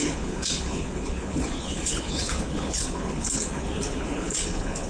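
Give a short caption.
Eating sounds.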